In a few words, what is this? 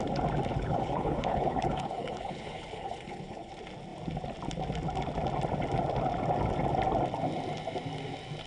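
water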